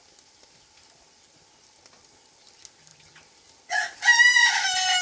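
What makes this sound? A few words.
rooster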